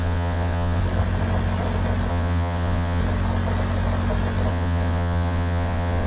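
Steady low electrical hum with a faint hiss underneath, unchanging throughout: background noise of the recording setup while nobody speaks.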